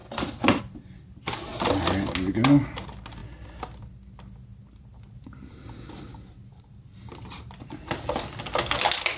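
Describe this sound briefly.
Action-figure packaging being handled and opened: a cardboard window box and its clear plastic blister tray give a run of irregular crinkles, rustles and clicks.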